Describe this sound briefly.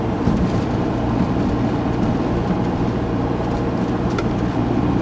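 Steady engine drone and tyre noise on a wet road, heard from inside a moving vehicle driving at a constant pace.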